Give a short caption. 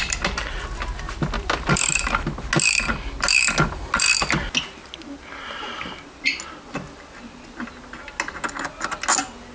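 Ratchet wrench with a 12 mm socket clicking in bursts of quick strokes as it unscrews the water-pump housing bolts of an outboard's lower unit, with pauses between the bursts.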